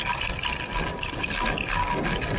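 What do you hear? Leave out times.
Road bike coasting fast downhill on asphalt.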